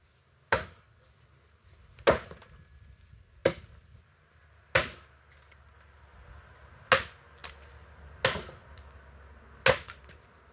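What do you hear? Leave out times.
Axe chopping into a large block of timber, cutting out a notch.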